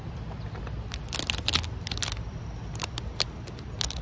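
Clear plastic packet of an enamel pin crinkling and clicking in the fingers as it is handled and turned over: a cluster of crackles about one and a half seconds in, and more around three and four seconds in, over a low steady rumble.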